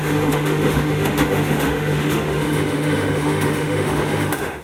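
Candy front-loading washing machine's drum motor running steadily, turning the drum during a rinse with water and laundry sloshing inside; the motor stops near the end, leaving near silence.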